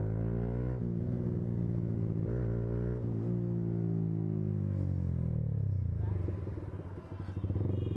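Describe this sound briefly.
Motorcycle engine heard from the rider's own bike in town traffic, its pitch rising and falling several times as it accelerates and changes gear.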